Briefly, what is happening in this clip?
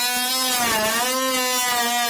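Small cut-off wheel whining as it cuts through a car's steel quarter panel and body filler, with a hiss from the cut. Its pitch sags and recovers again and again as the wheel bites into the metal and eases off.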